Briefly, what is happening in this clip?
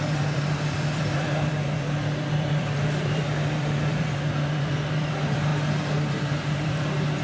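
Steady low drone of an RC model truck's simulated engine sound, running at an even pitch without revving.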